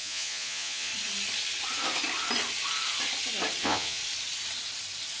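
Papad deep-frying in hot oil in a stainless-steel kadai, a steady sizzle, with a couple of sharp clicks around the middle.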